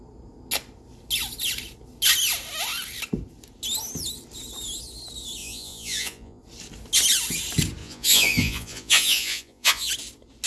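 A dog making a string of short, high squeaky whines mixed with snuffly sniffing right up against the microphone.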